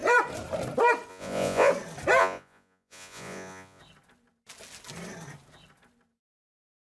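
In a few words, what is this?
dog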